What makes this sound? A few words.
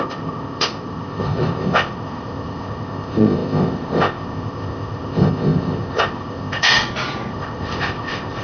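hand saw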